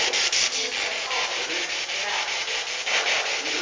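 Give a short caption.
Spirit box sweeping through radio stations: a steady hiss of static, rapidly chopped by the sweep.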